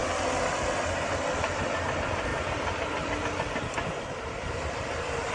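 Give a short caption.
Shantui crawler bulldozer's diesel engine running under load as it pushes dirt, with a steady clatter from its steel crawler tracks.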